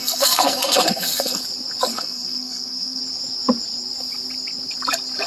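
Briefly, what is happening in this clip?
A dog wading into shallow pond water: a few short, irregular splashes and sloshes, over a steady high-pitched chirring of insects.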